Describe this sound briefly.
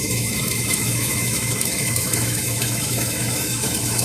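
Mutton curry simmering uncovered in a pan, a steady bubbling hiss with a low hum under it.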